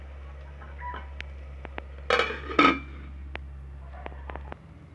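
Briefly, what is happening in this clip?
A metal spoon scraping and clinking against an aluminium pot of curry as it is stirred, in several short bursts with faint clicks between them.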